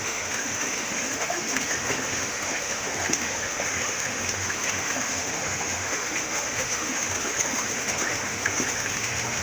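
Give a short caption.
A small rocky river flowing, a steady rush and trickle of water over stones.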